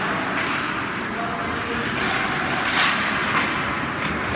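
Ice hockey play heard through the rink glass: skates scraping and swishing on the ice, with sharp clacks of sticks and puck.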